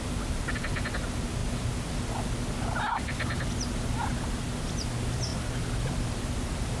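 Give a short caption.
Scattered animal calls over a steady low hum: several short rattling call series.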